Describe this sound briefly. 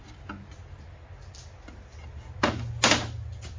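A small press-fit brass keyhole escutcheon being pried out of a painted wooden drawer front. A couple of faint clicks come first.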